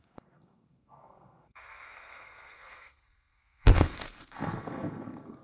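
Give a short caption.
Dum Bum firecracker's fuse hissing.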